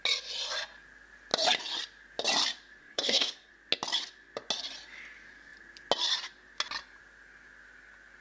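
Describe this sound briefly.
A metal spatula scraping and knocking against a metal wok as cooked jengkol stew is scooped out onto a plate. It starts with a few isolated clinks.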